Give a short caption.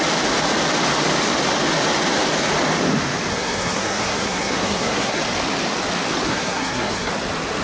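Rushing water of a small rocky mountain stream tumbling over boulders, a steady even hiss.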